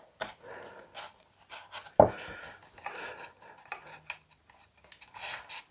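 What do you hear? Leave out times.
Hands fitting a carpet strip into a scale model car's interior.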